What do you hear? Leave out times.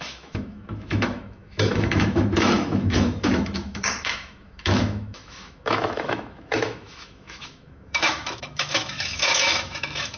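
Irregular knocks, taps and clattering of hard objects being handled, in uneven clusters with short pauses between.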